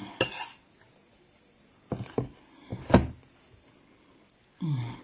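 Metal spoon knocking and scraping on a ceramic plate while scooping rice, a handful of sharp clicks. Two short low hums, one at the start and one near the end.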